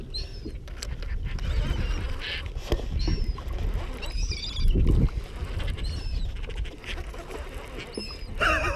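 Birds calling overhead: short, high calls that bend in pitch, repeating every second or so, over a low rumble of wind on the microphone. A few sharp knocks and a low thump about four and a half seconds in come from handling the rod and reel.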